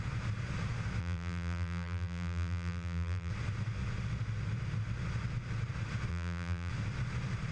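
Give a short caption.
Touring motorcycle cruising at a steady highway speed, heard from a camera mounted on the bike: a constant low engine drone under an even rush of wind and road noise.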